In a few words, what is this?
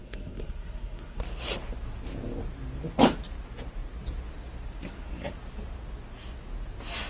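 dog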